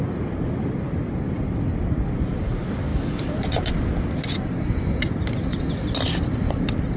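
A long metal spoon clinking and scraping against an aluminium camp pot as vegetables are stirred, with a cluster of sharp clinks from about halfway and the pot set back onto a small canister stove near the end. Under it is a steady low rumble.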